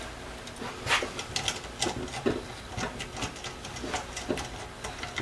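Scattered faint clicks and taps of small hardware being handled: a plastic mount with its M5 bolts and nuts being set onto an aluminium extrusion frame.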